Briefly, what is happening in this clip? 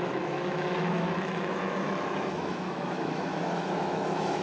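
Several racing semi-truck tractors running hard under throttle in a pack. Their engine notes rise and fall in pitch as the trucks pass and pull away.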